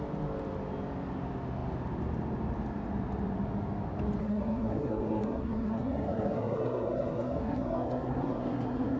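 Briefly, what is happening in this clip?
Porsche 991 GT3's naturally aspirated flat-six heard from inside the cabin at track speed, climbing in pitch through the gears again and again and dropping back between climbs.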